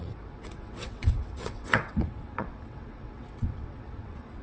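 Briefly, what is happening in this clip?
Kitchen knife cutting bell peppers and broccoli on a wooden cutting board: scattered sharp knocks of the blade hitting the board.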